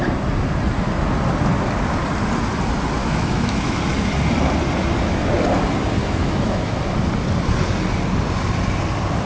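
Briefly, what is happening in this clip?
Jet airliner noise at an airport: a steady rumble and hiss, with wind on the microphone.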